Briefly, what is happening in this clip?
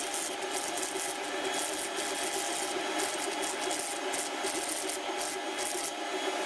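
Dremel rotary tool on a flexible shaft grinding the face of a ring spinning in the lathe: a steady high whine over a rough grinding noise that wavers in level. The setup flexes and vibrates, giving a poor surface finish.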